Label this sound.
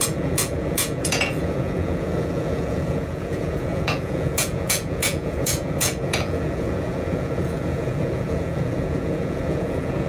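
hammer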